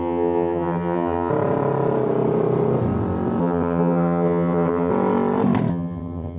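Racing motorcycle engines running at steady revs as the bikes pass along the pit lane; the note eases off just before six seconds, and another bike's engine swells briefly near the end.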